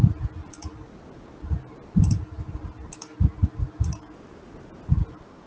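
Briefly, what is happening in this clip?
Irregular clicking at a computer, about eight separate clicks spread through the stretch.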